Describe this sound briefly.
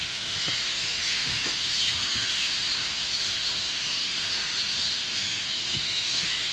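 Dawn chorus of many birds calling at once, so dense that it blends into a steady high-pitched hiss.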